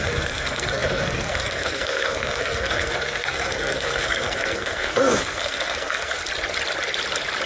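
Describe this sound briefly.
Shallow rocky creek trickling steadily.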